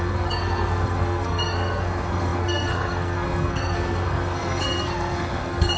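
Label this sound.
train bell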